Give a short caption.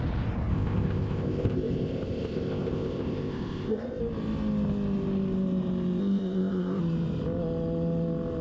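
Sport motorcycle engine heard onboard at a track. It accelerates hard up through the gears.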